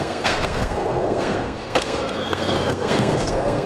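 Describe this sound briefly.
Skateboard wheels rolling on a wooden mini ramp, with sharp clacks of the board and trucks striking the ramp several times as the skater rides and tricks on its lip.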